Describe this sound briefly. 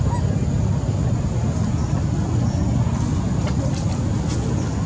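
Steady low rumbling outdoor background noise.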